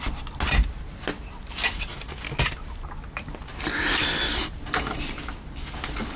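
Light, irregular clicks and knocks of watercolour painting things being picked up and set down on a desk, with a brief rub about four seconds in.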